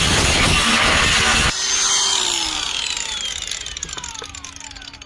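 Makita DGA504Z cordless angle grinder cutting 3 mm steel plate with a cut-off disc. A little under one and a half seconds in, the cut stops abruptly and the disc spins down with a falling whine that fades away.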